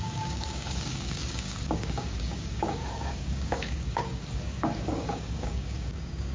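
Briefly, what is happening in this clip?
Food frying in hot oil in a pan.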